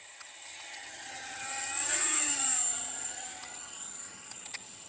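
Twin 50mm electric ducted fans of a foam RC Boeing 757 model whining steadily as it flies past low on its landing approach. The pitch rises and falls as it passes, loudest about two seconds in, then it fades.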